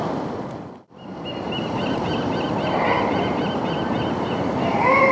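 Steady harbour background noise that drops out for a moment about half a second in. Then animal calls from a group of California sea lions in the water: a fast run of high chirps, about four a second, and short calls near the end.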